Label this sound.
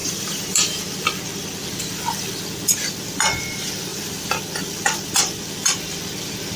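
frying food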